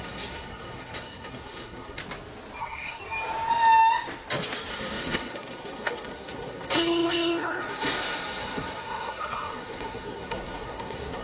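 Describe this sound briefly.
Peter Witt streetcar running along the track, heard from the operator's cab: a steady rumble of steel wheels on rail.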